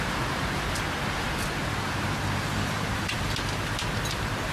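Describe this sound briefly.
Steady low hum of a motor vehicle engine in the background.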